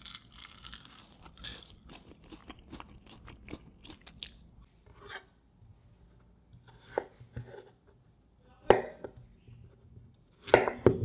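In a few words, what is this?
knife chopping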